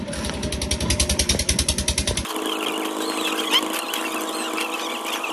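Concrete mixer's engine running with a fast, rhythmic pulsing. About two and a half seconds in, the sound changes abruptly to a steadier pitched hum with high chirps above it.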